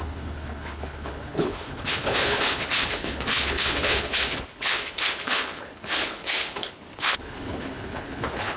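Trigger spray bottle squirting onto a leather saddle seat: a quick run of hissing squirts, then a few single ones, over about five seconds.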